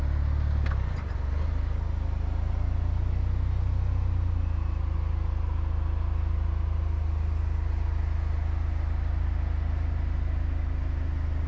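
Jeep Wrangler Rubicon running steadily, a constant low engine drone, with a single light click about a second in. The sound cuts off suddenly at the end.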